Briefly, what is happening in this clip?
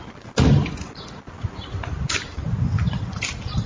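Street sounds.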